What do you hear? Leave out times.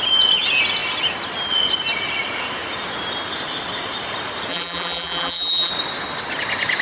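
Steady, rapid, high-pitched chirring typical of crickets.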